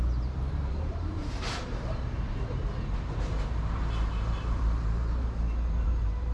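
City street traffic: a steady low rumble of passing vehicles, with a single sharp click about one and a half seconds in.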